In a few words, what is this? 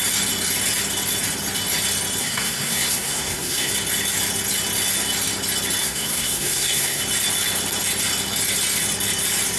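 trailer hitch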